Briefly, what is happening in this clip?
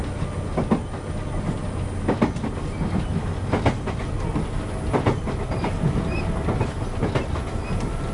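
Toyama Chihō Railway 10020-series electric train, on ex-Eidan 3000-series running gear, heard from inside the car while running between stations: a steady rumble of wheels on rail with repeated rail-joint clacks and a faint, steady high-pitched whine.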